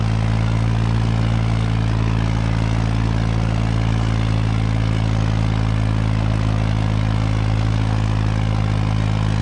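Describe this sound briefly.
A diesel tractor engine runs steadily and loudly.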